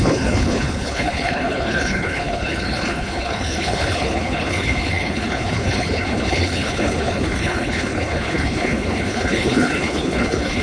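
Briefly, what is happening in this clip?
Freight train rolling past close by.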